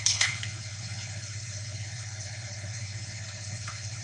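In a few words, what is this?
spoon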